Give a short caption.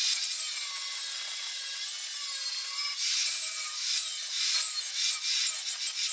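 Angle grinder with an abrasive disc grinding broken cast iron, prepping the joint for welding. Its high-pitched whine dips and rises as the disc bites into the metal and eases off, with a steady grinding rasp.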